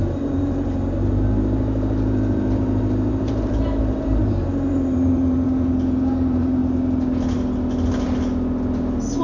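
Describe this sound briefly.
Alexander Dennis Enviro200 Dart single-deck bus heard from inside the saloon.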